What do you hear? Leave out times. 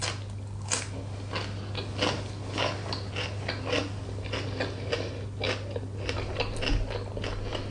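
Close-miked eating: chewing and biting with many short, wet mouth clicks, including bites into a crisp cucumber slice. A steady low hum runs underneath.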